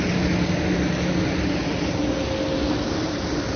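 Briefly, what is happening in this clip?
Modern electric city tram pulling away along the street, its motors whining faintly and rising in pitch as it speeds up, over a steady low hum of traffic. A diesel city bus passes close by.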